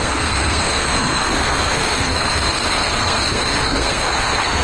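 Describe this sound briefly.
Night insects chirping steadily in high, even tones over a faint hiss.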